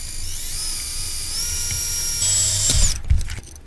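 Small handheld power drill with a fine twist bit drilling a pilot hole in an HO-scale locomotive tender's frame, for a self-tapping drawbar screw. The thin motor whine rises in pitch over the first second or so, holds steady, and stops about three seconds in, followed by a light knock.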